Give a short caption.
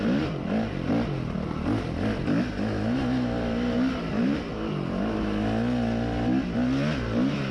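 Off-road motorcycle engine running under load on a trail.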